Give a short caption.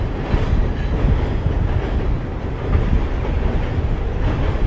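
Freight cars (boxcars and covered hoppers) rolling slowly across a railroad bridge: a steady low rumble with the wheels clacking over rail joints.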